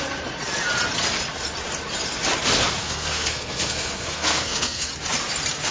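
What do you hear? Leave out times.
Car-crash noise: a string of sudden impacts with glass clinking and shattering over a steady noisy din.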